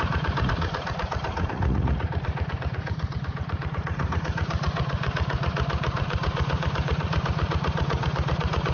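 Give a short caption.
Single-cylinder diesel engine of a two-wheel walking tractor running steadily under load while pulling a plow through dry soil, with a rapid even chug of firing pulses.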